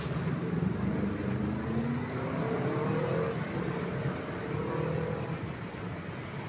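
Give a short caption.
Busy road traffic at close range.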